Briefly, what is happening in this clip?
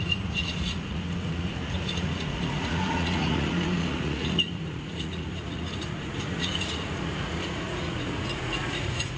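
Loose steel spokes and spoke nipples clinking and rattling against each other and the rim as a spoked motorcycle wheel is laced by hand, in irregular sharp clicks.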